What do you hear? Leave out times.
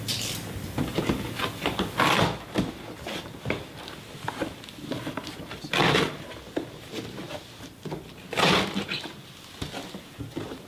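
Cardboard shipping box being handled and opened: flaps rustling and scraping.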